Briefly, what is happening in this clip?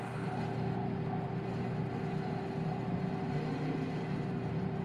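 Metal lathe running steadily, its chuck spinning a steel Model T driveshaft while taking a light finishing cut to bring the diameter to size, with a constant motor hum under the machining noise.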